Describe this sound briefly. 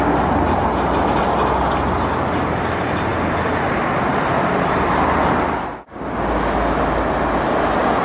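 Heavy diesel trucks driving past on a highway, a steady rush of engine drone and tyre noise.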